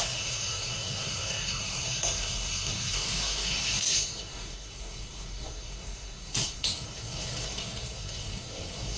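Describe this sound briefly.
Model railway turntable humming steadily as its bridge turns, with sharp mechanical clicks.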